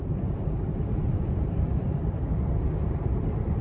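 Steady low rumble of road and engine noise from a vehicle cruising at highway speed.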